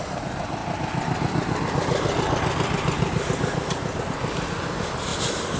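Street traffic: a car passing close by with engine and tyre noise, a low rumble that swells and then eases off a little.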